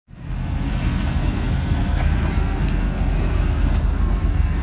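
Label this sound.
truck engine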